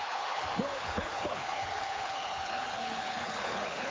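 Basketball arena crowd cheering and shouting through a fast break that ends in a dunk, over a steady wash of crowd noise.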